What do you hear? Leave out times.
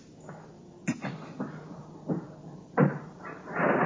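A run of sharp knocks and bangs on a wooden door, as if a barred, padlocked door is being worked open.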